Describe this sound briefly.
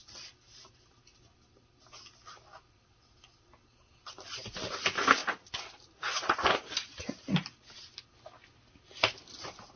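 Sheets of paper being handled on a craft table: mostly quiet with scattered light taps and rustles.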